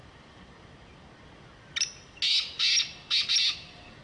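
Male black francolin calling: a short faint note about halfway through, then four loud, harsh notes in two quick pairs.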